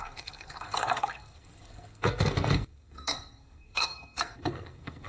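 Water poured from a kettle into a glass teapot, then a few glass clinks and light knocks as the teapot's glass lid is handled and set on, some ringing briefly.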